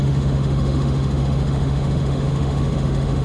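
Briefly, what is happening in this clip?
Robinson R44 helicopter heard from inside the cabin: its six-cylinder Lycoming piston engine and main rotor droning steadily in flight.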